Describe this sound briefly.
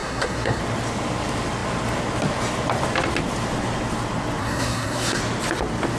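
Kitchen knife chopping fruit on a cutting board.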